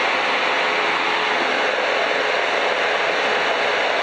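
Steady in-flight noise of a Piper PA-12 Super Cruiser light airplane: engine and rushing air blend into one even rush, with no change in pitch or level.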